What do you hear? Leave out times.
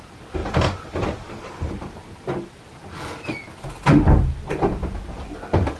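A string of knocks, thumps and rustles as a person walks into a room and moves about.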